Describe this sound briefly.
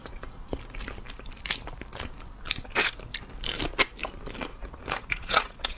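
Close-miked eating of crayfish: steady biting and chewing, with many sharp crunches and cracks of shell all the way through.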